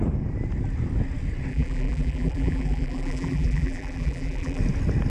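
Wind buffeting the microphone of a bike-borne camera during a fast mountain-bike descent on a dirt trail, with the bike's rattling and knocking over the rough ground mixed in.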